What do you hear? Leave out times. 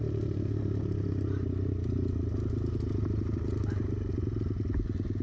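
Small pit bike engine, heard close from the rider's own bike, running steadily under throttle along a dirt trail.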